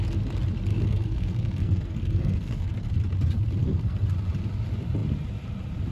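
Steady low rumble inside a car's cabin while driving in heavy rain: engine and tyres on a wet road.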